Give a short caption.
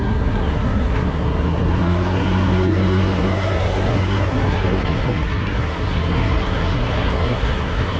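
Honda Click 125i scooter's single-cylinder engine running under way, its hum rising and falling with the throttle, over tyre and wind noise on a wet road, with other traffic around.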